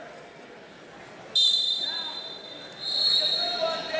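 A referee's whistle blown twice: a sudden, high, steady blast about one and a half seconds in that dies away, then a longer blast from about three seconds in. Voices in the gym sit underneath.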